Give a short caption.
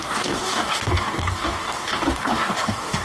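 Irregular footsteps and knocks on a wooden deck, with dogs' paws and claws clicking on the boards.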